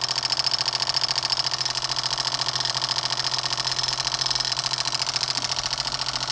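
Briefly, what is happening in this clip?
Homemade toy exhaust silencer: a small DC motor spins a plate and shaft inside an aluminium body.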